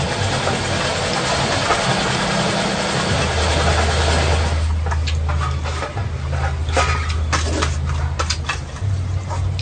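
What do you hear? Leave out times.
Scattered small clinks and taps of steel plates, bowls and tumblers as people eat rice by hand.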